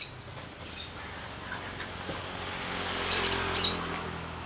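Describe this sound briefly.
Lovebirds chirping in bursts of rapid, shrill chirps.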